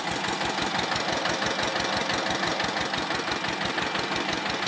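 Eicher Good Earth diesel tractor engine running steadily while it drives an irrigation water pump, with an even, rapid beat of firing pulses.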